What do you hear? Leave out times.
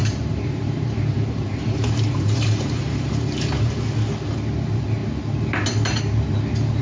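Steel cookware and utensils clinking now and then.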